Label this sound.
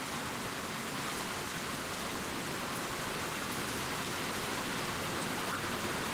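rain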